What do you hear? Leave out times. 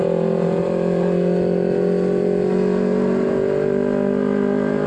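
Kawasaki Ninja 250 FI parallel-twin engine running under way through its R9 aftermarket exhaust.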